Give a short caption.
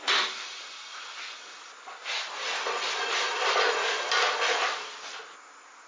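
Things being handled and moved about on a workshop floor.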